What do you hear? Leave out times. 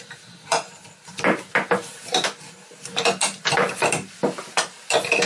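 Strap wrench turning a corroded threaded metal tub spout off its pipe: a string of irregular clicks and clinks as the wrench handle is repositioned and the spout knocks and turns on its threads.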